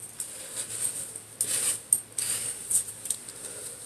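Hairbrush drawn through long hair: a few soft, brushing strokes, the clearest in the middle.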